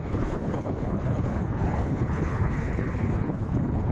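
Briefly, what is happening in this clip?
Wind rushing over the microphone of a moving road vehicle, with the vehicle's running and tyre noise underneath.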